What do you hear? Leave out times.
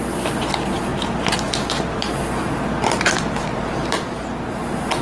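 Plastic card sleeves and trading cards being handled as cards are slid into the sleeves: irregular soft rustling with a dozen or so sharp little clicks.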